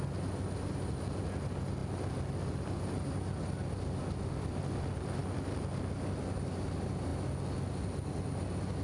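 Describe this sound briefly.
Cessna Caravan amphibian's single PT6A turboprop engine and propeller droning steadily in flight, heard from inside the cockpit as an even, low hum.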